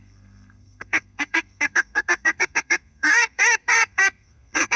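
Mouth-blown reed duck call imitating a hen duck. A quick run of short, soft clucks comes first, then a few loud quacks, and near the end a steady series of loud quacks about three a second.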